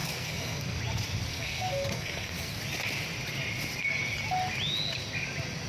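Outdoor background with a low steady murmur. A few short high chirps and whistles sound over it, one rising and falling near the end, and a light click comes about halfway through.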